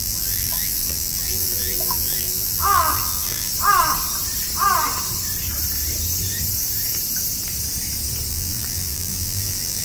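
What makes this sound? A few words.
crow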